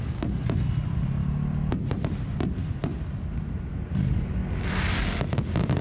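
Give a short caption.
Fireworks display: aerial shells bursting in rapid succession, with many sharp bangs and crackling between them.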